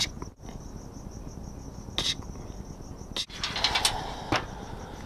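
Crickets chirping in a steady, evenly pulsing high trill. Over it come a couple of short clicks, and about two-thirds through the knocks and rustle of a motorcycle helmet being picked up and handled, the loudest part.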